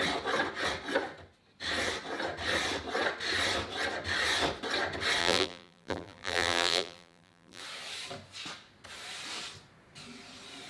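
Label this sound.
hand tool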